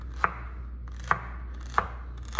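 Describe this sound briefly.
Kitchen knife slicing a celery stalk on a wooden cutting board.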